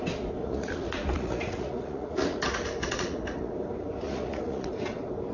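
Irregular light clicks and taps of plastic sewing clips and fabric being handled at a sewing machine, with one sharper knock about two seconds in, over a steady low hum.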